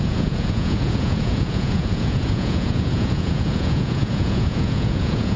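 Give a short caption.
Steady rush of airflow over a camera mounted on a glider's wing in flight: wind noise buffeting the microphone, heaviest in the low range.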